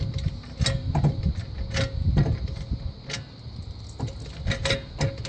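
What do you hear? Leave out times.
Hydraulic floor jack being pumped by its handle.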